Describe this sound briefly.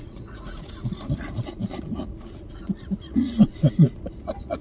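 Two men laughing quietly in short, scattered bursts.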